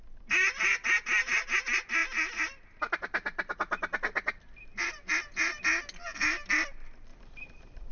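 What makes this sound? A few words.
duck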